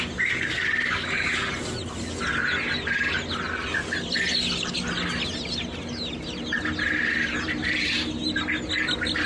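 A flock of poultry squawking and cheeping, many short calls overlapping without a break, over a steady low hum.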